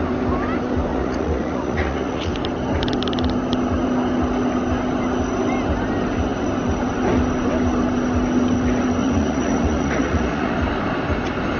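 Matterhorn Gotthard Bahn electric regional train running along the line: a steady hum over a constant rushing, rumbling noise, with faint distant voices.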